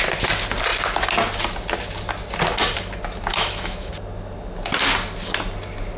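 Paper handled: a letter slid out of its envelope and unfolded, giving a run of short crisp crinkles and rustles, with one louder crackle about five seconds in.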